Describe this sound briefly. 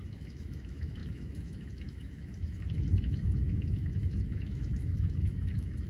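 Steady rain falling and dripping.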